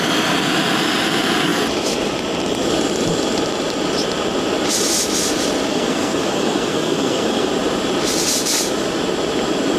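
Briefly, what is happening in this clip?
Gas-fired smoke cannon (fumigator) running with a steady, jet-like burner noise as it vaporises a kerosene and Bipin (amitraz) solution into treatment smoke against varroa mites.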